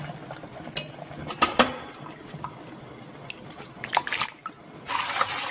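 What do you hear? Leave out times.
Boiled bamboo shoots tipped from a wire strainer into a basin of cold water, with scattered splashes and clicks.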